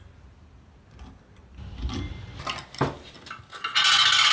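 Light clicks and taps of small metal plumbing parts being handled. About four seconds in comes a loud, quick metallic rattle as a chrome drain flange is set down on the porcelain sink and settles, like a coin spinning down.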